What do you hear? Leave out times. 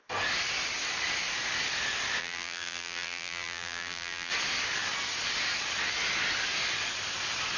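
Table saw cutting a long scarf joint along a thick wooden mast timber.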